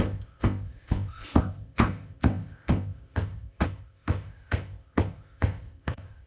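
A carpet beater repeatedly whacking an old mattress to knock the dust out, in a steady rhythm of a little over two blows a second.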